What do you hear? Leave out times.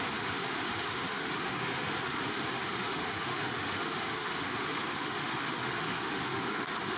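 Steady rush of shallow flowing water, an even noise that doesn't change.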